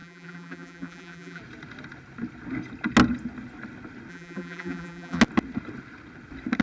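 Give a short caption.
Racing sailboat (Farr 280) under way through a tack.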